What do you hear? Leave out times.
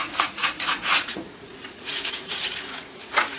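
Silicone pastry brush swept rapidly back and forth, spreading vegetable oil over a silicone baking mat and baking paper: quick scratchy rubbing strokes in four spells with brief pauses between them.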